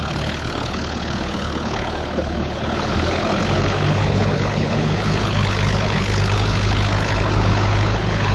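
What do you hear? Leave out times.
Fiat 640 tractor's diesel engine running steadily.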